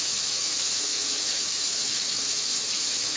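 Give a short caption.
Water spraying steadily onto the metal lid of a gas grill, splashing and running off in an even hiss.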